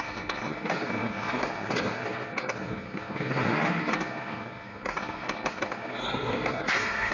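New Year's Eve fireworks and firecrackers going off all around: a dense run of sharp cracks and bangs that swells about three and a half seconds in, with the loudest bang near the end.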